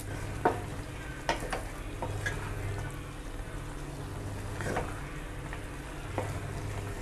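Wooden spatula stirring vermicelli and vegetables through simmering water in a kadai: a steady bubbling sizzle, with a few knocks and scrapes of the spatula against the pan.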